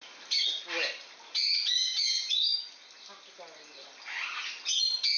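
Parrot screeching in short harsh calls: one about half a second in, a rapid run of half a dozen a second later, and another quick run near the end.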